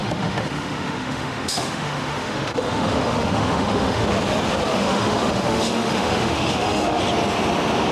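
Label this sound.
traffic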